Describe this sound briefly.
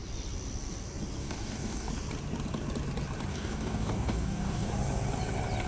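Steady street background noise: a low, even rumble of traffic with a light hiss over it.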